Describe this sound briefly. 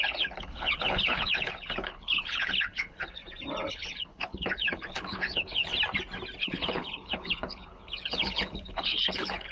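A flock of 39-day-old silver laced Wyandotte chicks keeping up a steady chorus of high, overlapping peeping calls, with scattered short clicks.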